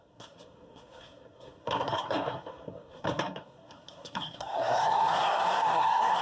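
Handheld hair dryer switched on about four and a half seconds in: its motor spins up with a quickly rising whine, then runs steadily with a high hum over a rush of air. Before it, a couple of brief handling noises.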